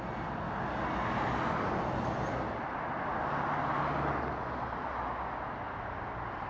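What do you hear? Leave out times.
Dual-carriageway traffic: a steady stream of lorries, vans and cars passing, mostly tyre noise on the road with engine hum, swelling and fading as each vehicle goes by.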